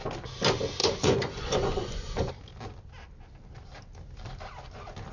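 Pipe wrench clamped on a heavy iron drain bar, knocking three times in quick succession about half a second in, with fainter rubbing after, as it is worked against a seized old tub drain that will not turn.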